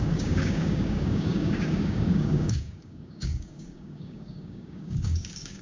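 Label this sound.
crow pecking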